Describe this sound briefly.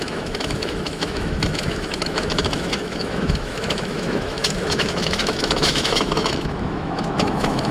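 Bicycle in motion: tyre noise on the road with frequent small clicks and rattles from the bike, over a fluctuating low rumble.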